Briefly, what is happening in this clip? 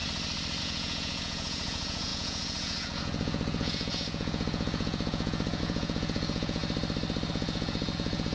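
Table circular saw driven by a stationary single-cylinder diesel engine running steadily.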